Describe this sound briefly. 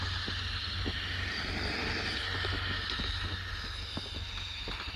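Electric motor and drivetrain of an Axial Wraith Spawn RC rock crawler whining as it churns through snow.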